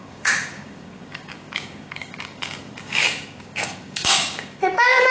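Cat feeding sounds: scattered small clicks and brief crunches from a cat at a plastic food bowl and pet-food packaging being handled, with a sharp click about three and a half seconds in. Near the end a loud, high, wavering voice-like call begins.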